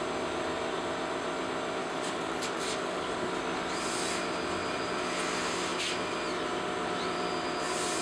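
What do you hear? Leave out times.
Machine-shop machinery and power tools running.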